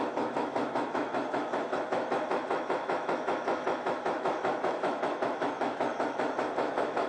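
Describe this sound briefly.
High-speed punch press running continuously, its ram and steel die set striking in a rapid, even beat of metallic clanks.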